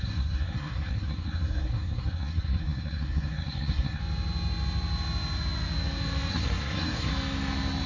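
Synergy E5 electric RC helicopter flying: a steady high-pitched whine over a low rushing noise.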